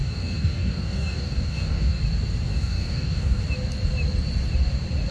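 Steady high-pitched chorus of night insects trilling in the forest, over a low, even rumble.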